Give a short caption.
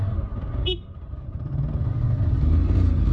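Motorcycle engine running under way.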